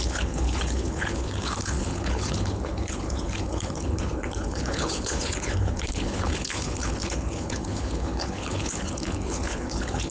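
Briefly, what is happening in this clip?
Close-miked chewing and biting of roast duck.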